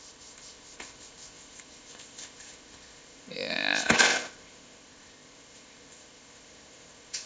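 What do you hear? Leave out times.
A small knife cuts a sapodilla on a wooden table against quiet room tone, giving a few faint clicks.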